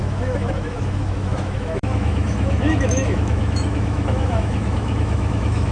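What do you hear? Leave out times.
An engine idling steadily close by, a low even hum.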